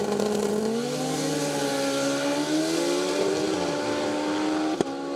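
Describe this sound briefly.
Two drag-racing motorcycles held at steady revs on the starting line.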